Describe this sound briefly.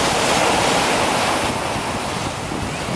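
Small waves breaking and washing up over a sandy beach.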